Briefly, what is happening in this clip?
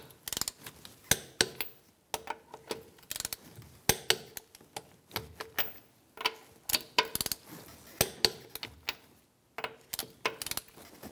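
Torque wrench clicking in short runs of sharp ratchet clicks as the wheel's lug nuts are tightened to 85 ft-lb in a star pattern.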